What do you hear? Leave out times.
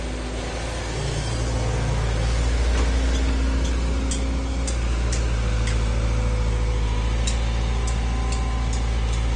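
Diesel engine of a Sumitomo SH long-reach excavator running steadily under working load, its note swelling and easing as the boom works.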